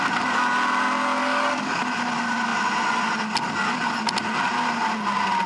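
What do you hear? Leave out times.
BMW E36 M3 rally car's straight-six engine heard from inside the cabin, driven hard.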